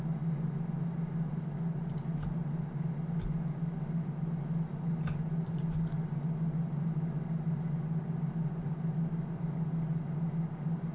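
A steady low electrical hum, with a few faint, short clicks of computer input while the brush strokes are painted.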